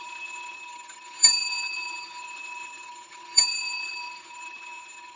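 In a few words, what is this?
bell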